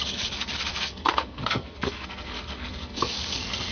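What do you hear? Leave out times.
Dishes being hand-washed in a stainless steel sink: a soapy sponge scrubbing, with utensils clicking and knocking against each other.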